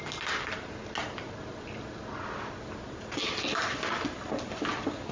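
Kitchen utensils and dishes clinking and tapping, with scattered single clicks, a quick run of clatter about three seconds in and a sharp click near the end.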